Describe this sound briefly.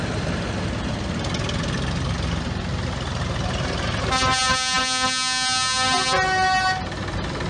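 Tractor engines running as a convoy of tractors drives slowly past.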